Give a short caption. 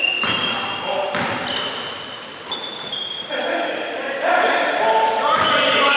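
A basketball bouncing on a wooden gym floor in repeated knocks, with short high squeaks mixed in, all echoing in a large hall.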